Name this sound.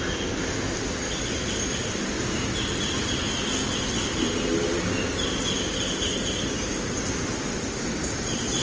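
cricket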